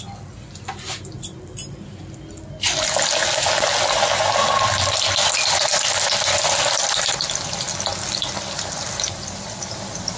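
Spinach pakora batter deep-frying in hot oil in a wok. A few light clicks, then about three seconds in a loud crackling sizzle starts suddenly, easing off after about four more seconds to a faint sizzle.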